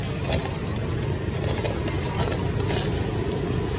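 A steady low background rumble, with a few short, sharp crackles scattered through it, like dry leaf litter being shifted.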